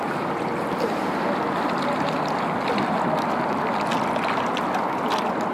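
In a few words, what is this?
lake waves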